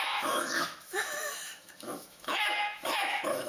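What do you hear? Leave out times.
Dachshund barking and growling over and over in short, rapid volleys.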